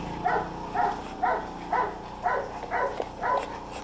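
A dog whining in short, rising yips, about two a second, faint, while it is sent to search a building for a hidden person.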